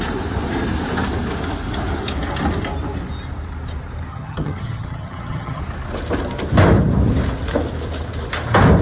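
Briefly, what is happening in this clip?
Heavy earthmoving machinery running steadily, its engine rumble constant.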